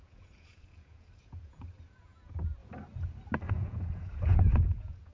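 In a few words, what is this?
kayak hull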